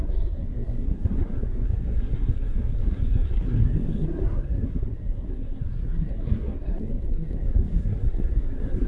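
Wind buffeting the microphone of a selfie-stick camera in tandem paraglider flight, a loud, gusty rumble that rises and falls unevenly.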